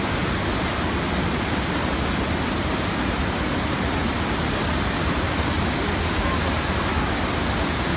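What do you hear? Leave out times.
Surf simulator's steady rush of water, pumped in a thick sheet over its padded ride surface.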